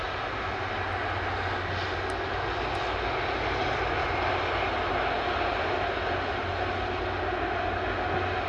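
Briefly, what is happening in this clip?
Airbus Beluga XL's two Rolls-Royce Trent 700 turbofan engines running at taxi power.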